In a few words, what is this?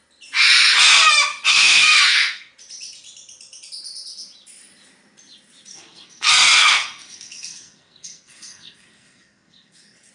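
corella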